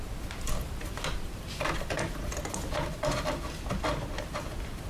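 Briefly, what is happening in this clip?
Irregular small clicks, taps and knocks as a metal lead screw and 3D-printed plastic parts are handled and fitted into a 3D printer's frame.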